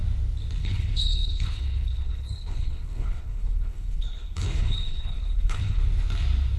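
Basketballs bouncing on a wooden sports-hall floor, irregular thuds echoing in a large hall. Several short high squeaks come between the bounces, over a steady low rumble.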